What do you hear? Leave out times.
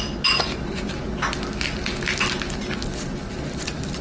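Sushi-making sounds on a wooden cutting board.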